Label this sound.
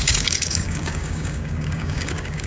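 clicking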